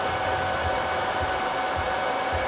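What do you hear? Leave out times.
A WSME-200 LCD AC/DC welder's cooling fan runs with a steady rush and whine.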